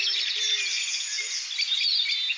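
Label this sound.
bird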